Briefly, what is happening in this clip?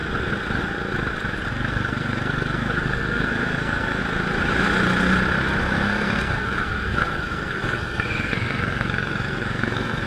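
Indoor rental go-kart's petrol engine running under throttle, recorded onboard, its low note rising and falling as the kart laps the corners with other karts running close by.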